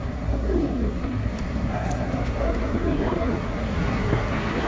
San Martin, Tacna, Peru - A man waiting
Crossing the border between Chile and Peru by night, arriving early in Tacna. Passing my time at the square in front of the church, recording the morning - a city waking up. A man talking and waiting.
7 January